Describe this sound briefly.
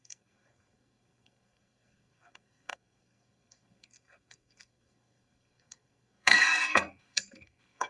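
Small hard plastic toy-train parts clicking and clattering as they are handled and fitted together, with a few louder clatters.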